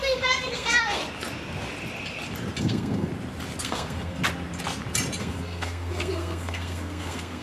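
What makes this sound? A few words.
child laughter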